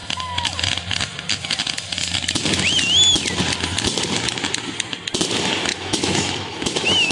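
Ground-launched fireworks cake firing a rapid barrage of shots with crackling. A brief high warbling whistle sounds about two and a half seconds in and again near the end.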